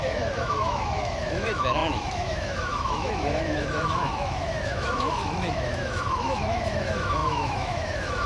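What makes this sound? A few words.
siren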